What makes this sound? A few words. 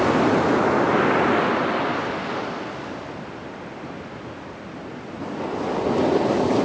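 ocean surf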